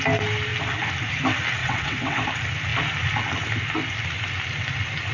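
Chopped onions sizzling steadily in hot oil in a stainless-steel kadhai, with a few light scrapes of a wooden spatula stirring them against the pan.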